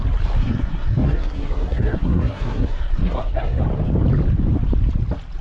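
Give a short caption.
Wind buffeting the microphone on a small boat at sea, with the gusting low rumble of wind noise over the sound of open water.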